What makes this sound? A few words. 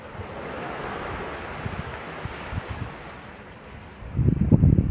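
waves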